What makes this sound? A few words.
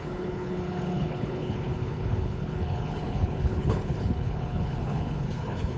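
track loader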